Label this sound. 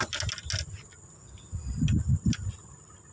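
gear handling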